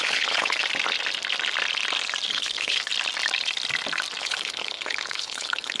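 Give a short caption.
Chebureks deep-frying in hot oil in a cast-iron pan.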